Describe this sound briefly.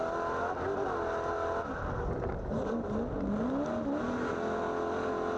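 Engine of a 900-horsepower short-course off-road race truck heard from inside the cab, revving up and falling back again and again as the throttle is worked on the dirt track.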